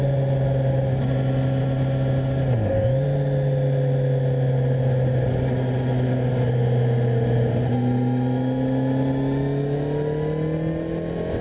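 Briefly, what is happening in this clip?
2018 Kawasaki Z1000SX's inline-four engine under way.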